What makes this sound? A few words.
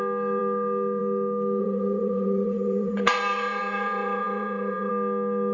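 church bell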